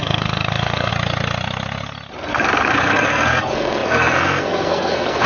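Tractor engine sound idling steadily. It dips briefly midway, then runs on with three higher pulses, each about half a second to a second long.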